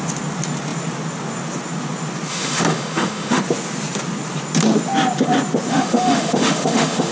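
Wooden knocks and a quick run of clicks and cracks as a beekeeper works a wooden beehive with smoker and hive tool, the boxes stuck together with propolis; the loudest knock comes about halfway through, and a few short squeaks follow near the end.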